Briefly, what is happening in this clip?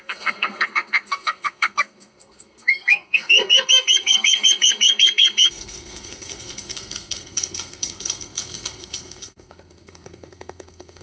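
Cockatiel chirping in rapid strings of short, repeated calls.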